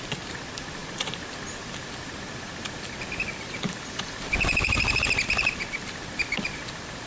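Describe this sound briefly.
Blue jay feeding on a wooden bird table: scattered light taps and ticks of its bill picking seed from the boards, over a steady hiss.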